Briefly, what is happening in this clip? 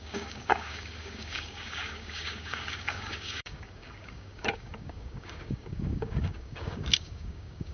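Bare feet and hands splashing and squelching through shallow muddy paddy water, trampling dry rice straw.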